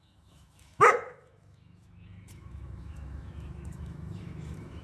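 A tan-and-white dog barks once, a single short bark about a second in. From about two seconds in, a steady low rumble builds underneath.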